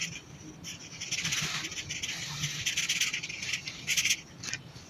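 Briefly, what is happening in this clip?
Felt-tip marker scratching across paper in repeated back-and-forth colouring strokes, coming in short spells with small pauses between.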